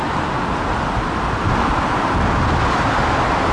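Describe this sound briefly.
City street traffic: a steady noise of cars passing on a wet road.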